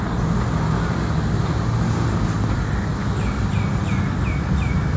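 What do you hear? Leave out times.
Steady low rumble of distant city traffic.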